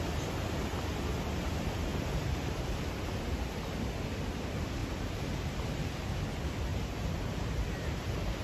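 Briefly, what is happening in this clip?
Crescent Falls, a 27 m waterfall on the Bighorn River, pouring into its pool, with the river's rapids running close by: a steady, even rush of water.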